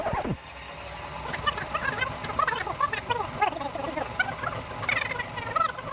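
Fast-forwarded audio: the recording sped up into rapid, high-pitched chirping chatter with scattered clicks, getting denser and higher from about one and a half seconds in.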